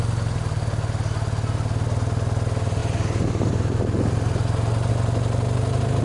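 Motorcycle engine idling with a steady low pulsing, growing a little louder toward the end as the bike pulls away.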